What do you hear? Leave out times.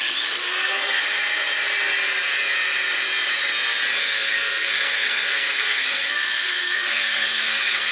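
Angle grinder with a thin cutoff wheel cutting through steel angle iron.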